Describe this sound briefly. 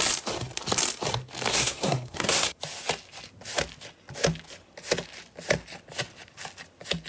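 Slime being stretched, pressed and poked by hand, making sticky clicks and crackling pops as air pockets burst. After a quieter, steadier stretch, the crackle turns loud and rapid.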